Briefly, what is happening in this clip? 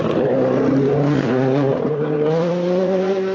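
World Rally Cars' turbocharged 1.6-litre four-cylinder engines accelerating hard on a rally stage. The pitch climbs and snaps back in quick upshifts, with a few sharp cracks.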